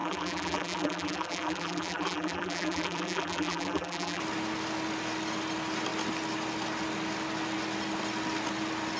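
Steady machine hum at one constant pitch over a faint even hiss.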